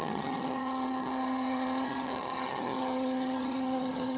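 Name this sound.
race car engine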